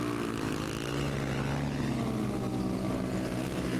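Several motorcycle engines held at high revs together, pitch wavering up and down, as the bikes spin their rear tyres in smoky burnouts and drifts.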